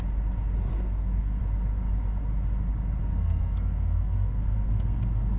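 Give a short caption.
Toyota Innova Venturer 2.0 on the move.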